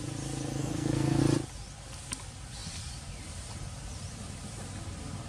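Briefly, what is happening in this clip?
A vehicle engine running with a steady hum, growing louder as it approaches.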